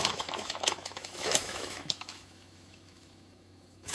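Plastic bag of shredded cheddar rustling as cheese is shaken out onto the mixture, with irregular crackles for about the first two seconds. It goes nearly quiet, then the rustling starts again just before the end.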